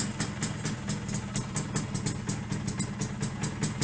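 Yamaha V80's single-cylinder two-stroke engine idling steadily, with an even pulsing beat.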